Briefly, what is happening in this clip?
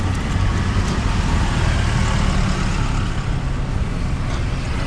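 Steady low rumble of street traffic.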